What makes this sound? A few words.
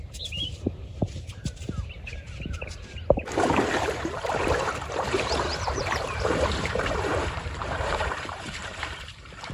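wading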